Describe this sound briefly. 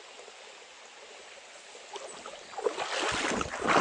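Shallow stream running over stones, a steady trickling hiss.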